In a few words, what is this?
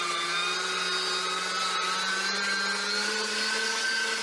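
meat grinder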